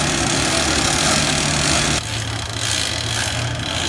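An engine idling with a steady low hum. About halfway through, the hum settles a little lower in pitch and the background hiss lessens.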